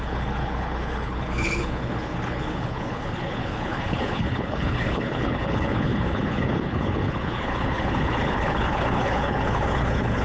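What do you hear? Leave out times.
Dump truck's Detroit Diesel Series 60 inline-six diesel running steadily at idle.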